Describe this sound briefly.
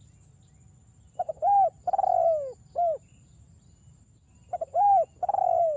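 Spotted dove singing.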